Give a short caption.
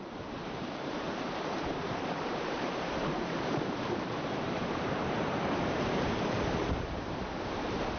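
Whitewater river rushing steadily.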